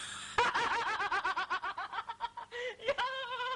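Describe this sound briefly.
A woman laughing loudly in a high voice.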